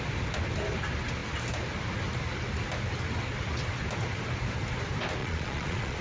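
Light rain during a thunderstorm: scattered drops ticking at irregular moments over a steady low rumble.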